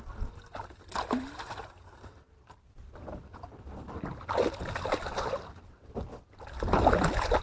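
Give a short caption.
Water splashing and sloshing in irregular bursts as a hooked golden dorado thrashes at the surface beside a boat and is pulled in by hand.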